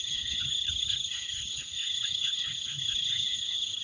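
A night chorus of crickets and other insects: a steady, high-pitched trilling. A faint quick ticking runs for a second or so about a second in.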